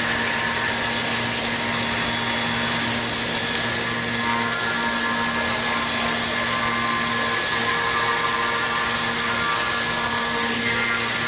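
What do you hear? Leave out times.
5-axis CNC milling machine running a cut: a steady high spindle whine over a continuous machine hum and noise, unchanging throughout.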